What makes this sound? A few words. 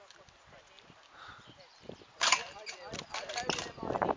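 human voice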